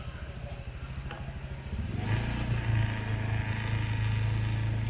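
A motor vehicle engine idling, a steady low hum that gets louder about two seconds in and then holds at an even pitch.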